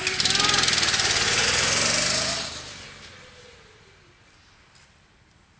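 Go-kart's small engine revving loudly as the kart pulls away, then fading over a few seconds as it drives off.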